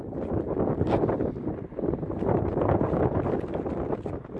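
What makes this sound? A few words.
wind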